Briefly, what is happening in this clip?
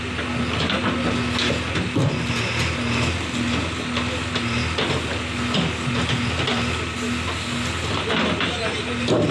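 Backhoe digger's diesel engine running steadily.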